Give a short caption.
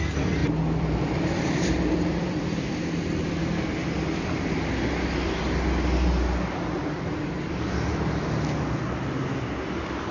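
Road traffic.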